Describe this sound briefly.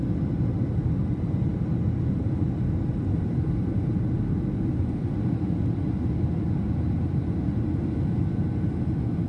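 Airliner cabin noise in flight: a steady, dense low rumble of airflow and engines, with a faint steady whine of thin tones above it.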